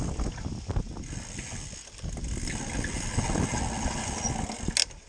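Mountain bike rattling over a rough dirt trail, picked up by a camera on the handlebars: a steady rumble of tyres with many small knocks and clicks from the bike's parts, and one short, sharp clink about four and a half seconds in.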